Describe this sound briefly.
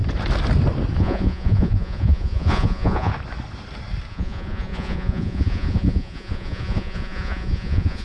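Mountain bike riding down a dirt singletrack: tyres rolling over dirt and leaves.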